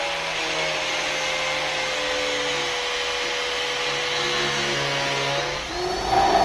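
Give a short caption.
Angle grinder running and cutting through a clamped plate, its motor note dipping slightly as the disc bites.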